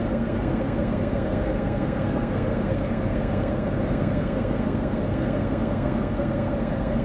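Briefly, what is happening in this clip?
Steady drone of a TEP70 diesel locomotive's engine idling, an even, unchanging hum with several steady tones.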